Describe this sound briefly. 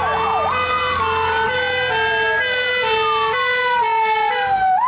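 Several emergency sirens from a convoy of fire engines sounding at once, starting abruptly.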